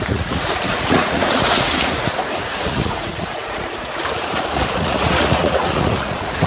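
Sea surf washing and breaking around concrete breakwater blocks, with wind buffeting the microphone, swelling about a second in.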